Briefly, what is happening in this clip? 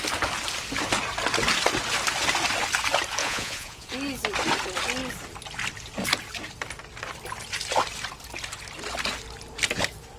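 Dogs splashing and wading in a plastic kiddie pool full of water.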